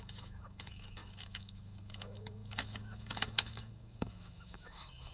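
Scattered metallic clicks and rattles of door latches being fastened on a wooden chicken coop, over a faint low steady hum that fades out about four seconds in.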